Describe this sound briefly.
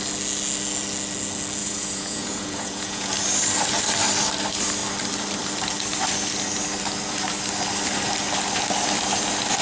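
Steady faint electrical hum.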